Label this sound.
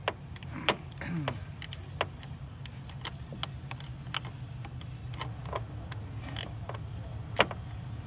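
wrench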